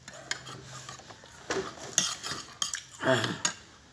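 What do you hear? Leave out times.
Close-up eating of crisp, juicy tambis (water apple): a run of wet crunches and mouth clicks as the fruit is chewed.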